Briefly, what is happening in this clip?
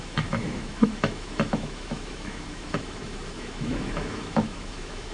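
Alcohol prep pad rubbed back and forth over an iPhone 11 Pro Max's glass screen, giving a run of light taps and clicks of fingers and nails on the glass.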